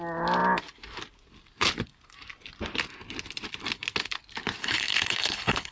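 Packing tape on a cardboard box being cut with scissors and torn open: a sharp click about one and a half seconds in, then scratchy tearing and crinkling, loudest about four and a half seconds in. A brief hum from a voice near the start.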